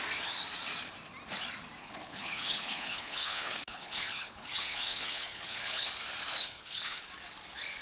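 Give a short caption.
Radio-controlled short course truck's electric motor and gears whining at high pitch, the pitch rising and falling over and over as the throttle is worked around the track.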